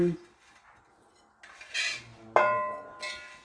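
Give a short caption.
Metal spoon scraping and knocking against a brass uruli and a bowl as ghee-roasted vermicelli is scooped out, in a string of separate clinks.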